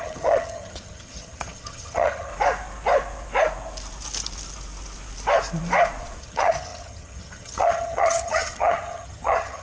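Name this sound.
dog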